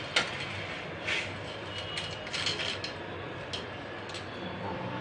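Dry noodle sticks dropped by hand into a steel pot, giving a handful of sharp, light clicks and taps as they hit the rim and each other, over a steady hiss.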